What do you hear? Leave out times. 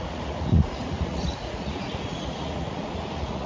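Outdoor ambience: small birds chirping and tweeting now and then over a steady background hiss.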